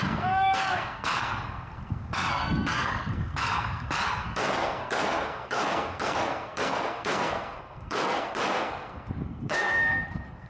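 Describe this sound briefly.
Rapid pistol fire.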